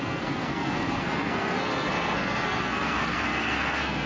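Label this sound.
road traffic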